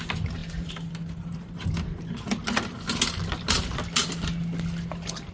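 Steel security chain links clinking and a snap hook clicking as it is clipped onto the boat cover's corner tie-down, a string of sharp clicks and ticks over a steady low hum.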